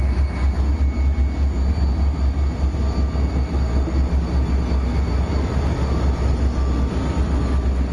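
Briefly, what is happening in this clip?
Diesel freight locomotive horn sounds for a grade crossing.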